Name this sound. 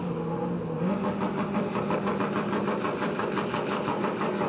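car engine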